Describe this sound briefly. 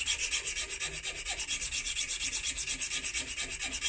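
A hand file rasping back and forth over a stem held in a lathe chuck.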